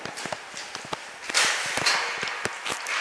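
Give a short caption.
Ice hockey practice: sharp cracks of sticks hitting pucks and pucks striking the boards, net and ice, with echo from the rink.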